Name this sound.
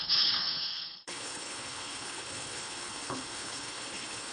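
faucet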